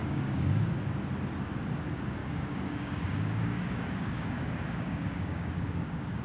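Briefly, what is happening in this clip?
Steady road traffic noise with the low drone of vehicle engines.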